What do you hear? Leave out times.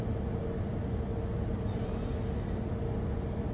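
Steady road and engine noise inside a pickup truck's cab on the move: a continuous low rumble with a faint steady hum over it.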